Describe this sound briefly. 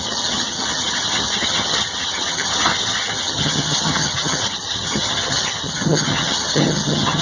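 Heavy rain falling steadily, a dense patter of drops striking hard surfaces and water splashing off a roof edge.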